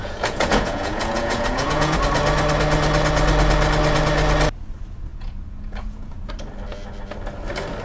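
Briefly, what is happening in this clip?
Brother XL-2120 electric sewing machine stitching through paper in two runs, each with the motor whine rising in pitch as it speeds up over rapid needle strokes.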